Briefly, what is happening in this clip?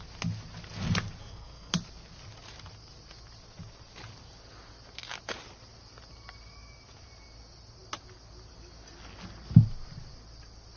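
Steady, high-pitched insect chorus of tropical forest.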